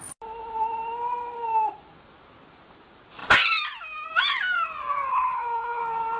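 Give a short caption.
A domestic cat's defensive yowling: a short cry.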